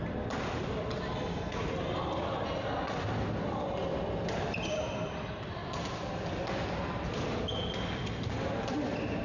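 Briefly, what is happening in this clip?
Badminton rackets striking shuttlecocks in a reverberant sports hall, sharp irregular hits from several courts, mixed with short high squeaks of shoes on the court floor and the steady chatter of players.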